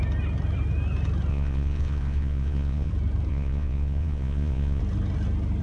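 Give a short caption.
Macwester Seaforth sailing yacht's inboard engine running steadily as a low, even drone while the boat motors slowly ahead.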